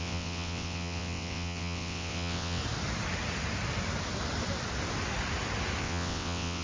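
Steady rushing roar of a waterfall. It grows louder and brighter around the middle, while the view opens onto the falls.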